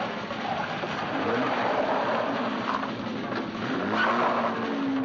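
A car engine running, its pitch rising and falling in the second half.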